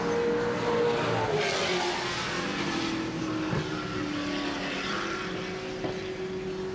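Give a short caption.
Engines of historic single-seater racing cars running at an easy parade-lap pace, several engine notes heard at once.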